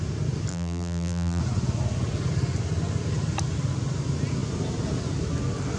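Steady low outdoor background rumble, with a single faint sharp click about three seconds in.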